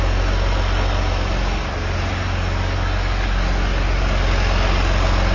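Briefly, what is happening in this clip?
John Deere 4440 tractor's turbocharged six-cylinder diesel running as the tractor is driven toward the shop.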